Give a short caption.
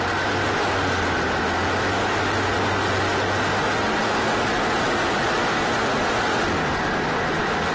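Engine of a 602 cc racing buggy, heard from on board, running hard and steady at race speed, very loud throughout.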